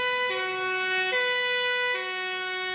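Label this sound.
fire engine siren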